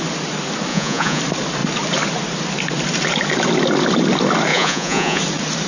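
Kayak being paddled: light water noise and scattered small ticks from the paddle, with one louder swishing stroke through the water about three and a half seconds in.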